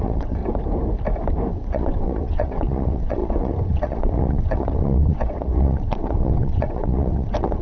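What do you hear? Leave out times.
Wind buffeting the microphone, a steady low rumble, with frequent small clicks and knocks throughout.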